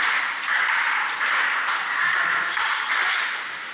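Table tennis rally: the plastic ball clicks off rubber paddles and bounces on the table, about two to three clicks a second, each ringing briefly in the echo of a large hall.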